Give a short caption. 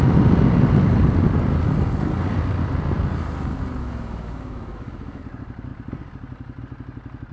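Ducati Multistrada 1200 V-twin being ridden at highway speed in the rain, heard from inside the helmet: loud wind and wet-road noise over the engine.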